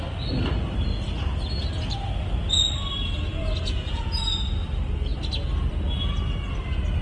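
A flock of house sparrows chirping: many short, overlapping chirps over a steady low rumble, with two louder, sharper calls about two and a half and four seconds in.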